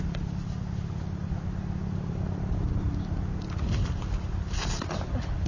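A softball pitch smacking into a catcher's mitt about four and a half seconds in, the loudest sound, with a couple of smaller knocks after it. Underneath runs a low, steady rumble.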